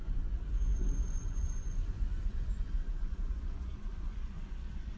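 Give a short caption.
Car driving, heard from inside the cabin: a loud, steady low rumble of road and engine noise.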